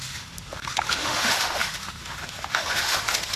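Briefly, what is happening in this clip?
Shallow seawater sloshing and trickling in irregular splashes as hands dig and stir in the wet sand at a mantis shrimp burrow, over a steady low rumble.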